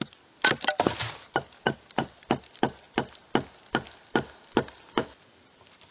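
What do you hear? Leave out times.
Wood being chopped with a blade.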